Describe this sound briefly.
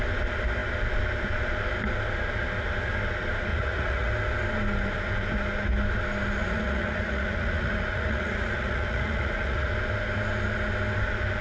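Caterpillar 140M Series 2 motor grader's diesel engine running steadily under load, heard inside the cab, with a few low thumps as the machine works.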